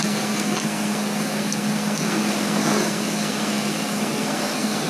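Electric trolling motor humming steadily while it holds the bass boat in place on GPS spot-lock, with a few faint light ticks.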